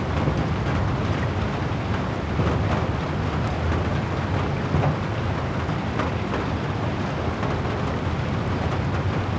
Soundscapes > Nature
Ambient recording of rain and thunder out of an open window in the town. At the beginning you can hear church bells. Due the recording you can hear birds. Zoom F3 Rode NTG 5